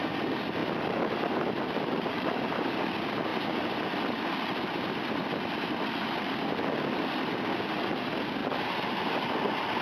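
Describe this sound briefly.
Eurocopter AS350 B2 helicopter running on the ground with its main rotor turning: the steady noise of its single Turbomeca Arriel turboshaft engine and rotor blades.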